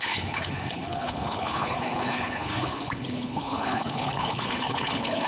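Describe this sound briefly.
Water sloshing and splashing as a hand sweeps through a tub of soapy water.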